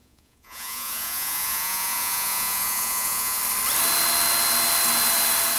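Cordless drill boring a bolt hole through a lathe's electrical panel with a 15/64-inch bit. The motor starts about half a second in, its whine rising to speed, then runs steadily; its tone changes about four seconds in.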